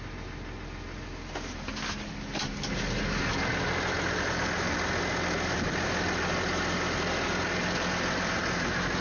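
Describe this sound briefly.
Case IH Puma 155 tractor's 6.7-litre six-cylinder diesel idling steadily, heard from inside the cab.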